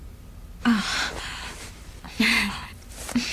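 A woman's breathy exhalations, like short sighs: two stronger ones about a second apart, each with a brief falling voiced tone, then two fainter ones near the end, over a steady low background hum.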